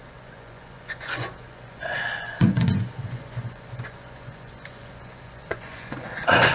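Plastic containers being handled and set down at a stainless steel kitchen sink: a few knocks and thumps, the loudest about two and a half seconds in and another about six and a half seconds in.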